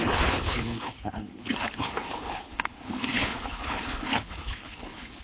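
Dry threshed rice grain poured from a metal bowl into a woven plastic sack: a hissing rush lasting under two seconds near the start, under a steady low rumble.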